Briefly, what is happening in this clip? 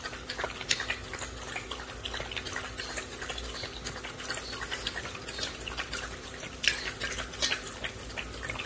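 A puppy lapping water from an electric pet water fountain: a faint, quick run of small wet laps and clicks. A steady low hum and a light trickle of water run underneath.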